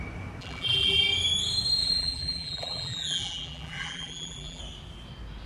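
A high-pitched whistling squeal starts about half a second in and holds for a few seconds, dipping in pitch midway and rising again before it fades, over a low steady hum.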